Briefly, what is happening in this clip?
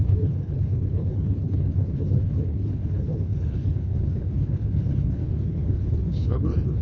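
Steady low rumble of an ES2G electric train running along the track, heard from inside the carriage, with a few brief higher clicks or squeaks.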